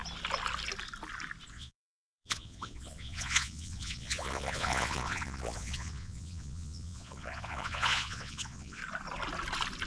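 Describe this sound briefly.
Canoe paddle strokes in calm lake water: soft dips, swishes and drips as the blade pulls through and lifts out, over a low steady hum.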